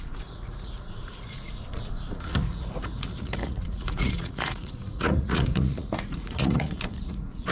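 Keys jangling with irregular clicks and knocks, which come thicker in the second half.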